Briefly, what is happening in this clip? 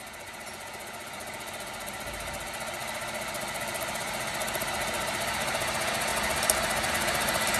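Electric mixer running steadily, its paddle stirring a cement slurry in a plastic tub.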